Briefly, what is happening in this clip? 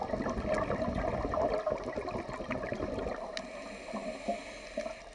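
Scuba diver breathing through a regulator underwater.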